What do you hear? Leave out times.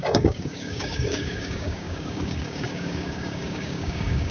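Boat motor running steadily with a low, even hum.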